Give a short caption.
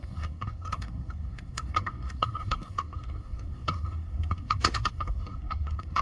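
A screwdriver turning a wire terminal screw tight on a 30-amp plug, small metal clicks and ticks coming irregularly.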